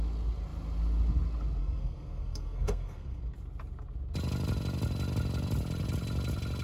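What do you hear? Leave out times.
Austin Metro engine just started and idling steadily.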